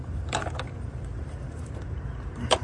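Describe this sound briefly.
A few short clicks and knocks of hands handling the thermostat housing and surrounding hoses in an engine bay, over a low steady hum.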